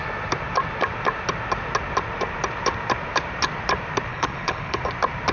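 A small axe striking wood in a rapid, even run of light chops, about four a second, starting just under half a second in.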